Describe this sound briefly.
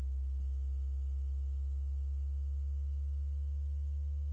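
Sine sweep played through a 6.5-inch Ground Zero subwoofer in a ported enclosure: a strong, steady low bass tone climbing slowly in pitch, with fainter higher tones rising alongside it. It is the test signal used to find the box's port tuning frequency by watching the cone's movement.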